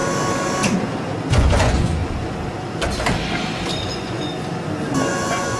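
Battleship gun turret loading machinery running, a steady mechanical clatter and whine with sharp clacks. A heavy thud about one and a half seconds in.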